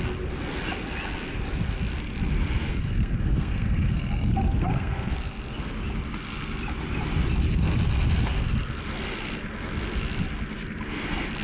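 Wind buffeting the microphone: a gusty low rumble that rises and falls, strongest about seven and a half seconds in.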